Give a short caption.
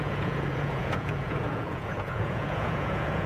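Off-road vehicle's engine running under way on a rough dirt trail, heard on board, its pitch wandering up and down with the throttle.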